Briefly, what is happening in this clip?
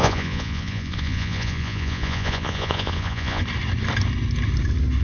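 RC rock crawler climbing a rock face: its drivetrain runs steadily under a low rumble while tyres and chassis knock and scrape on the rock.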